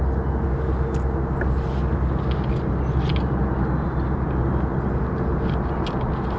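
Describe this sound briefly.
Boat motor running steadily, a low hum, with a few light clicks as fishing tackle is handled.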